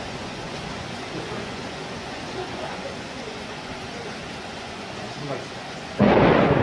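Steady rain. About six seconds in, a sudden loud thunderclap breaks in and rolls on, swelling again near the end.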